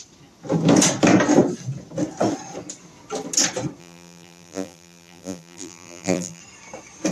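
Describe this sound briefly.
Sheathed electrical cable being pulled and fed into a metal breaker panel: the cable rustles and scrapes against the enclosure.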